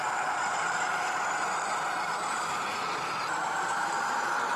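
Radio-controlled scale model tractor running with a steady engine sound that changes slightly about three seconds in.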